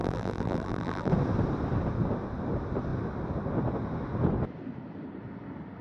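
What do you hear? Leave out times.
Loud jet noise of an Airbus A320neo passing low overhead on landing, with wind buffeting the microphone.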